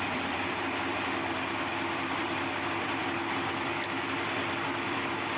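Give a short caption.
Homemade diesel-driven band sawmill running steadily while its band blade saws through a teak log, a constant mechanical hum of engine and blade.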